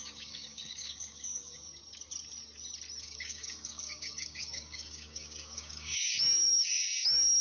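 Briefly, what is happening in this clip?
Swiftlets twittering.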